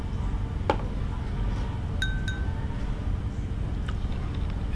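Steady low rumble, with a sharp click about a second in and two quick ringing chime-like tones a little over two seconds in.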